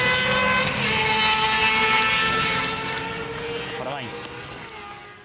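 Propeller aircraft engine running on the airfield, a steady drone that drops slightly in pitch about a second in, then fades away toward the end. A brief voice is heard near the end.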